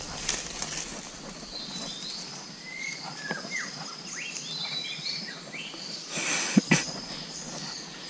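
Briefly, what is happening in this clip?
Forest ambience.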